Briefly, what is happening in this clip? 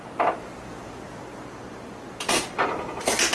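Spring-loaded solder sucker (desoldering pump) being fired and re-cocked, clearing solder from a circuit board's holes.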